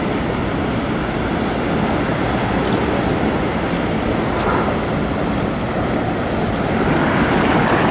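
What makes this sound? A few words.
ocean waves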